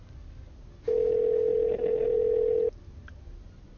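Telephone ringback tone: one steady ring lasting about two seconds, starting about a second in, as an outgoing call waits to be answered.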